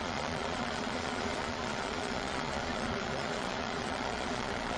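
Airbus A380 jet engines at approach power as the airliner flares just before touchdown. The jet noise is loud and steady, with a faint low hum running through it.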